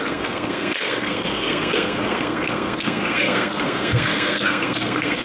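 Close-miked eating sounds: wet chewing and mouth noises from two people eating seafood-boil corn and pasta. A sharp click comes about a second in and a low thump about four seconds in, over a faint steady hum.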